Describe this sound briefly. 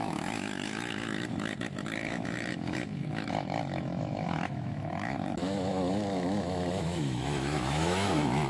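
Racing quad engines revving hard as the quads pass on a dirt motocross track, the pitch rising and falling with throttle and gear changes.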